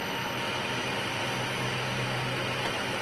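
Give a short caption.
Steady hum and whir of a CNC milling machine running, its motors and fans going.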